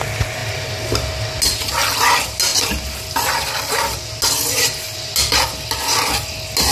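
Chopped onions frying in hot oil in a metal pan, sizzling steadily. From about one and a half seconds in, a perforated steel skimmer spoon stirs them, scraping and clinking against the pan again and again.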